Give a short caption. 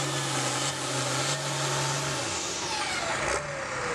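International Harvester diesel pulling tractor running at full throttle under load as it drags the weight sled.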